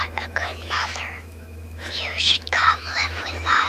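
Whispered voice speaking several short phrases, heard through a small handheld device's speaker, with a steady low electrical hum underneath.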